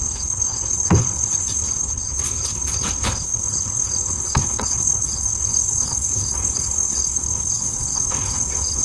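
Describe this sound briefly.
Steady high-pitched chorus of crickets with a regular pulsing chirp. A few sharp knocks of wooden and plastic hive covers being lifted off and set down.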